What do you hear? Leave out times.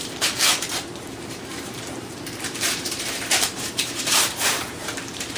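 Gift wrapping crinkling and rustling in irregular short bursts as a present is unwrapped by hand.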